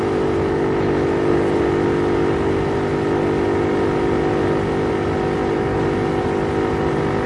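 Motorcycle engine running at a steady cruising speed: an even drone with rushing air noise, heard from the rider's helmet.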